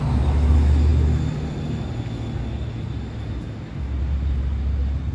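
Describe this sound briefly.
Street traffic.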